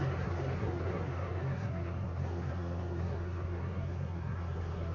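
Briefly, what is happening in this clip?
ATV engine running at a steady pace, a constant low drone.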